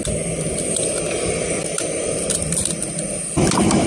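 A few sharp taps of a knife cracking eggs open, then, about three and a half seconds in, a rapid run of clicks as chopsticks beat the eggs against a steel bowl.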